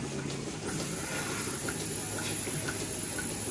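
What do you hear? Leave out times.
Milking parlour machinery running: a steady low hum and hiss from the milking system, with scattered clicks and clanks as milking clusters are handled and attached to cows' teats.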